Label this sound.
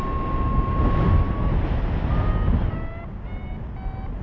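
variometer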